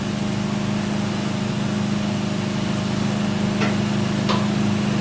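Crane engine running steadily at a constant speed with a low hum while lifting a heavy steel part, with two light metallic clicks about four seconds in.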